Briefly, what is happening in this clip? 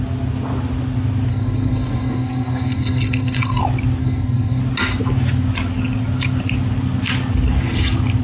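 Close-miked eating of spicy instant noodles: wet chewing and slurping of the noodles, with a few sharp clicks.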